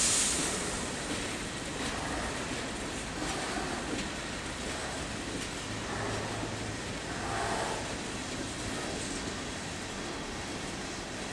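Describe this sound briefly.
Freight train of empty steel coal hopper cars rolling past close by, steel wheels running steadily over the rails.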